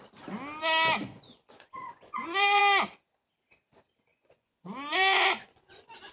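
A goat bleating three times, each call under a second long and rising then falling in pitch.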